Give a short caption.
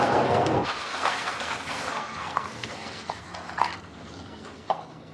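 Audi saloon driving up on a paved road, its tyre and engine noise growing louder as it approaches.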